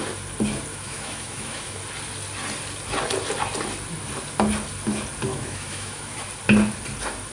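Wooden spoon stirring garlic and chili flakes frying in oil in a pan. A steady faint sizzle runs throughout, and the spoon scrapes and knocks against the pan now and then.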